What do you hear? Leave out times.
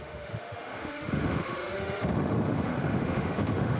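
Electric dirt bike's motor whining under load as it climbs a hill, the whine rising slowly in pitch over a rush of tyre and wind noise.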